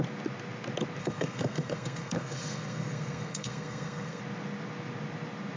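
Computer keyboard keystrokes: a quick run of about ten key taps, ending in one sharper click about two seconds in, then two more clicks a second later. Faint steady room hum after that.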